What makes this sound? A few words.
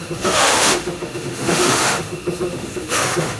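retaining ring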